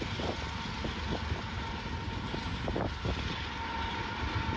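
An approaching loaded freight train led by a Union Pacific ES44AC diesel locomotive: its train horn cuts off at the very start, leaving a steady low engine-and-wheel rumble with scattered clicks and a faint steady high squeal, one sharper click about three seconds in.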